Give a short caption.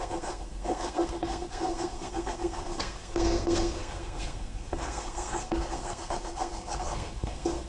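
Chalk writing on a chalkboard.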